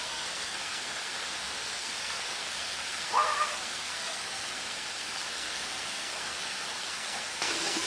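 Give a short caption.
Huai Tueng Thao waterfall, a thin cascade falling down a rock face, making a steady rushing hiss.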